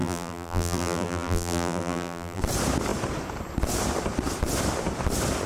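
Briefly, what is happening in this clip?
Iskra Line Bajka SFC42, a 66-shot compound fireworks cake, firing.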